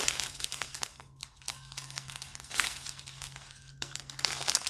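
Strip of thin plastic zip bags of round resin diamond-painting drills crinkling as it is handled, in several bursts, loudest near the start, about three seconds in, and near the end.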